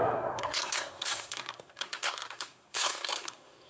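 The fading echo of a 7.7 mm Type 99 Arisaka rifle shot, followed by the bolt being worked: a run of sharp metallic clicks starting about half a second in, and another short cluster about three seconds in.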